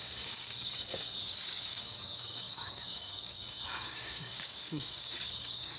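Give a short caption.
Crickets chirping in a continuous high-pitched trill. Over it come scattered small clicks and rustles of chopsticks and plastic gloves tearing kimchi on a plate.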